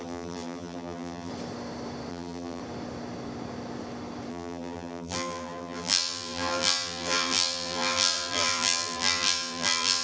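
Paint scraper scraping the black adhesive cover off a metal pipe: a quick run of about a dozen strokes, about three a second, starting about halfway through and lasting some five seconds, then two short scrapes. A steady low hum runs underneath.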